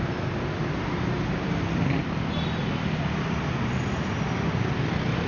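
Dense city street traffic: cars, taxis and motorbikes running and passing close by, a steady, loud wash of engine and tyre noise.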